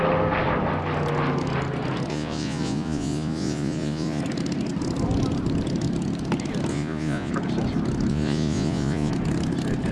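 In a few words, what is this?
propeller aircraft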